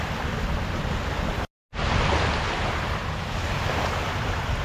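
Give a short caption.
Choppy river waves washing against the shore, a steady rushing noise, with wind buffeting the microphone.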